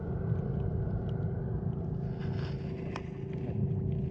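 Wind rumbling on an action-camera microphone over open water, with a steady low hum under it and a few small clicks, the clearest about three seconds in.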